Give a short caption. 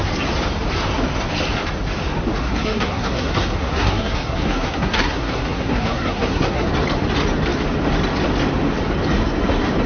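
Steam-hauled train of wooden passenger carriages rolling past on the rails, its wheels clicking over the rail joints.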